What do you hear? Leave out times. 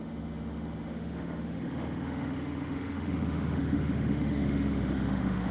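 Volkswagen Vanagon Syncro van's engine driving up on a dirt road, getting steadily louder as it comes close.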